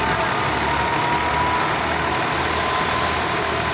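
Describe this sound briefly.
Farm tractor's diesel engine running steadily under load, driving a crop thresher, with the machine's rumble throughout.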